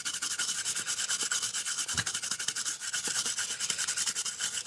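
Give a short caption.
Sharp clicks and knocks of tools at the solder side of an LCD monitor's circuit board.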